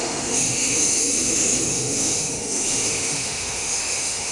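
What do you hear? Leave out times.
High-pressure water jet from a Kärcher HD 6/15-4 Classic pressure washer hissing steadily as it strikes a car's wheel and bodywork.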